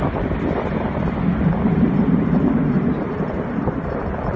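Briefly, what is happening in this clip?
Fighter jets' engines passing low overhead, loud, with a sweeping rise and fall in tone.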